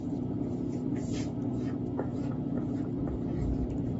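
Dry-erase marker writing on a small handheld whiteboard: faint, short scratchy strokes as a word is written out, over a steady low hum.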